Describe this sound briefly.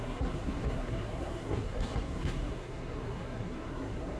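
Electric commuter train running past over a level crossing, its wheels clicking steadily over the rail joints.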